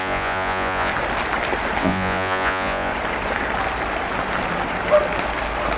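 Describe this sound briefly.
Recorded rain falling steadily: an even hiss with faint scattered drop ticks.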